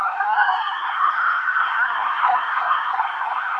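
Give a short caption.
Emergency vehicle siren sounding.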